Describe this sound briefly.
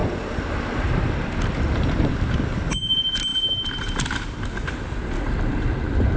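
Bicycle ridden along an asphalt path: tyre rumble and wind buffeting the microphone.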